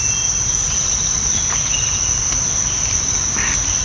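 Steady high-pitched drone of insects, with a low rumble beneath and a few faint clicks.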